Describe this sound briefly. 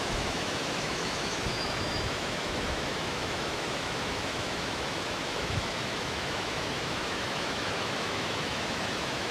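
Steady outdoor wind noise with leaves rustling in large trees.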